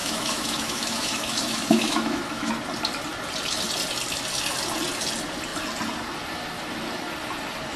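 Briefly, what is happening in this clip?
Bathroom faucet running steadily, its stream splashing into cupped hands and the sink basin.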